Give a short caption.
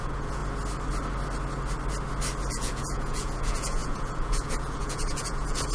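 Paintbrush loaded with acrylic paint scrubbing and dabbing across a black card sketchbook page in short, repeated scratchy strokes.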